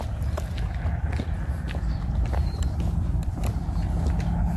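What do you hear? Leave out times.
Footsteps of a person walking on pavement: a steady run of light clicks over a low rumble.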